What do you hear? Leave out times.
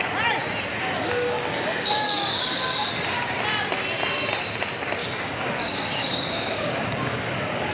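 Basketball being dribbled on a wooden court amid the constant hubbub of many voices in a large hall.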